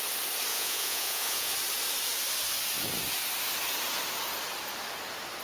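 Water pouring off a fountain wall into a shallow trough: a steady rushing splash that grows a little fainter near the end. A brief low rumble comes about halfway through.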